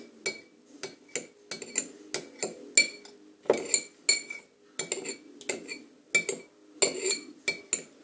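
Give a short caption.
A metal spoon stirring in a china bowl, clinking against its sides again and again; each strike rings briefly.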